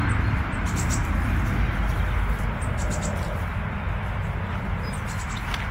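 Outdoor ambience: a steady low rumble with faint, short, high squeaks or chirps in small clusters about half a second in, around two and a half seconds in and near the end.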